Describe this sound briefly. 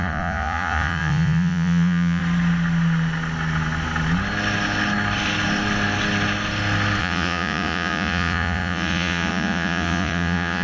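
Electric motor and propeller of a radio-controlled Piper J-3 Cub model, heard from a camera mounted on the plane, running with a steady whine over rushing wind.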